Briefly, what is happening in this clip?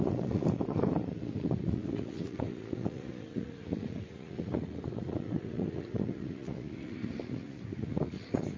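Wind buffeting the microphone in irregular gusts.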